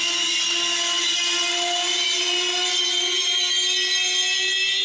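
Trenitalia Intercity train moving slowly along the platform with a loud, steady metallic squeal from its wheels, several high tones sounding at once. The squeal cuts off sharply near the end.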